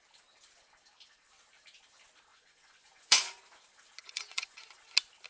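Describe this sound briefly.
A single shot from a PCP air rifle.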